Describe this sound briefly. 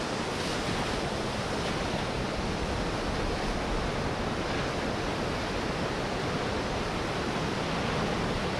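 Surf breaking on a rocky reef, a steady, even rush of ocean wash with no distinct single waves standing out.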